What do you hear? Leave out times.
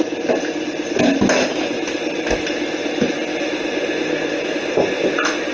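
Electric glass kettle heating, a steady rushing noise, with several knocks and clinks of cups and dishes handled on the counter.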